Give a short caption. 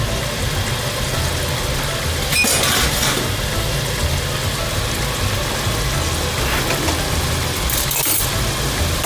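Clinks, taps and knocks of a glass jar of tomato paste and kitchen utensils.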